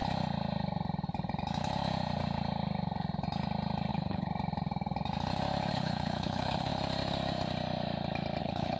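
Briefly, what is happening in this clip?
Stihl 070 two-stroke chainsaw running steadily while ripping hardwood lengthwise.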